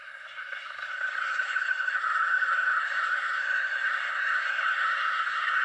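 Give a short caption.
Model railway DCC sound decoder playing a recorded Class 108 DMU diesel engine through the model's small speaker.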